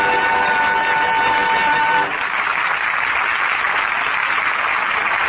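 Radio studio orchestra holding a closing chord that cuts off about two seconds in, followed by steady studio-audience applause at the end of the act.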